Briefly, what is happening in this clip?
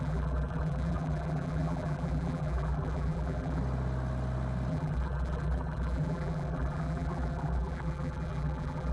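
Diesel engine of a New Holland skid steer running steadily as the machine drives and turns.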